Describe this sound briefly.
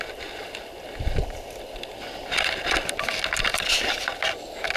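Close handling noise from a hand working right at the camera.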